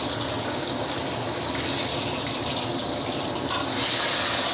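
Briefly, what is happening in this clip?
Hot oil sizzling steadily in a stainless steel wok as a whole Chinese pomfret deep-fries and is turned over with a metal spatula.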